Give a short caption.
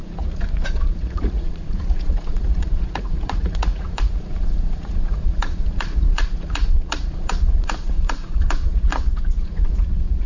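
Steady low rumble of wind and water lapping around a small wooden boat, with a small wood fire crackling.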